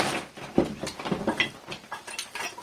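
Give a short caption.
Old cast-iron bench vise being handled and shifted on a table.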